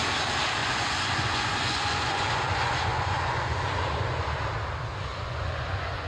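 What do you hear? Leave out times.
An Airbus A350-900's Rolls-Royce Trent XWB turbofans spooling up to takeoff thrust.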